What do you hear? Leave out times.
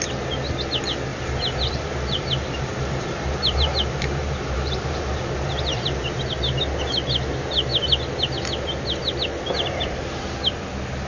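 Chicks peeping in a brooder: many short, high cheeps, often in quick runs of two to four, over a low steady hum.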